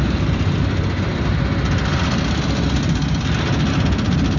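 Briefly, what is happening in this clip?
Large mobile crane's diesel engine running steadily while it hoists a steel bridge beam.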